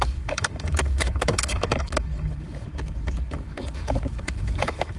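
Irregular sharp clicks and taps of a 7mm socket tool working the instrument-cluster screws loose, thickest in the first two seconds and then sparser, over low handling rumble.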